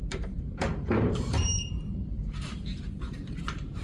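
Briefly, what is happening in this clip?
Small clicks and knocks of objects being handled over a low steady hum.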